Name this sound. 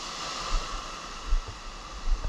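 ocean surf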